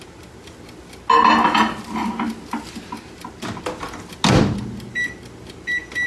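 Over-the-range microwave oven being loaded and set: a dish clatters about a second in, the door shuts with a sharp thump, then three short keypad beeps near the end.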